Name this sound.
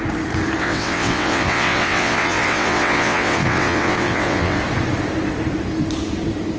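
breakfall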